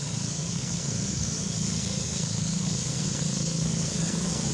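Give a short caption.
Steady outdoor background noise: a low rumble under a high hiss.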